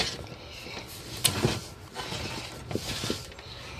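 Handling noise: a scattered series of light clicks, knocks and rustles as the plastic box fan and the camera are moved around.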